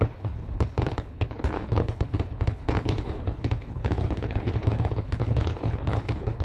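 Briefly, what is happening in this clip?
Aerial fireworks display: a rapid barrage of shell bursts over a steady low rumble.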